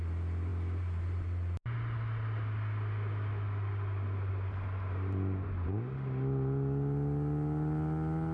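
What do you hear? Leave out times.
Mazda MX-5 Miata's four-cylinder engine and exhaust running under way, holding a steady drone at cruising revs. A few times it dips briefly in pitch and climbs back, as the car shifts gear or lifts off and back onto the throttle.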